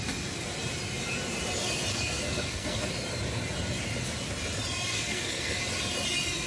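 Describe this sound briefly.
Double-stack intermodal well cars of a freight train rolling past close by: a steady rumble of steel wheels on rail.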